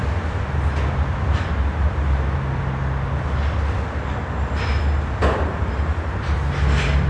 Stuyvesant Cove, New York, NY, USA - Stuyvesant Cove
Creaking sounds from the buoyant platform.
United States, 17 February 2022, ~10:00